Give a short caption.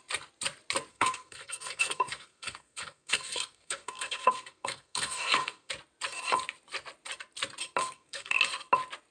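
Wooden pestle pounding shredded green papaya for som tum in a clay mortar.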